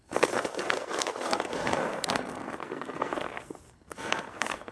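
Fertilizer bag crinkling and rustling as it is handled: one long stretch of crackly rustle, then a shorter one about four seconds in.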